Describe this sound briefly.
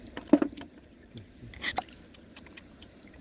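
Hands sloshing and groping through shallow muddy water and soft mud while feeling for snails, with a few louder splashes.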